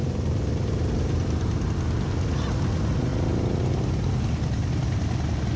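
Motorcycles riding past at low speed in a steady stream, their engines running loud and continuous, with one engine note fading away about three and a half seconds in.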